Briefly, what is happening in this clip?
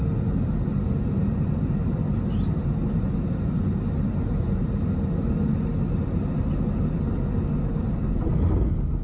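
Airbus A320 cabin noise on landing: a steady low rumble of engines and rushing air.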